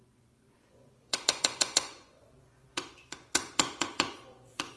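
A spatula tapping sharply against a metal loaf pan of cake batter, each tap ringing briefly. The taps come in two quick runs of five or six with a pause between, and one more near the end.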